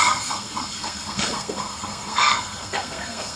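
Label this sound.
chicken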